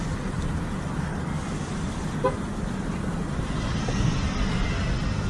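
Steady low rumble of traffic with one short, pitched beep about two seconds in, like a car horn toot.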